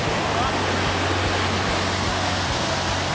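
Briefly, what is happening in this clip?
Steady rush of white water tumbling over boulders in a mountain river.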